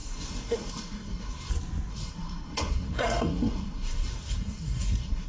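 Metal ladle scraping and knocking in a wok and clinking on a glass bowl as roasted crickets are scooped out, with scattered knocks.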